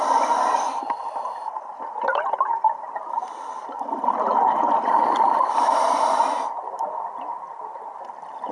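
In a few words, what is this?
scuba regulator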